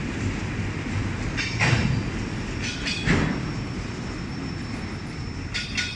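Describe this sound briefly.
Autorack freight cars rolling past on steel wheels: a steady rumble with repeated short high squeals and clicks as the wheels pass, and a few louder clanks.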